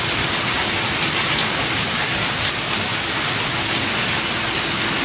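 Steady rain falling: an even hiss with many small ticks of individual drops striking.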